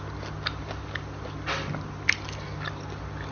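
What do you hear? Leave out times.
A person chewing a mouthful of salad with cabbage, cashews and seeds: faint crunches and a few short sharp clicks scattered through, over a low steady hum.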